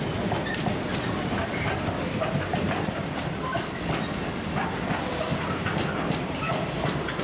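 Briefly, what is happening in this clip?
Intermodal freight train's loaded container flat wagons rolling past close by: a steady rumble of wheels on rail with a continual run of clicks and clatter as the wheels pass over rail joints.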